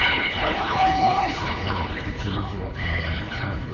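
Distant high-pitched voices calling out across an open football pitch during play, over a steady outdoor background noise.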